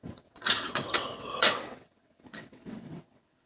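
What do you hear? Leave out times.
Hands handling a plastic DVD case and its disc: irregular clicks, taps and rustling as the case is opened and the disc is lifted out.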